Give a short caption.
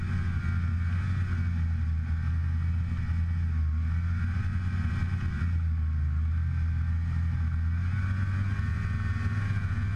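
Snowmobile engine running under way through powder snow, steady and loud, its pitch rising and falling.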